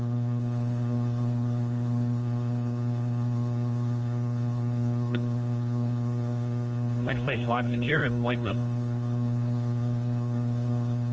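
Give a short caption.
Steady electrical mains hum on the launch-broadcast audio feed, a buzzy tone with many overtones.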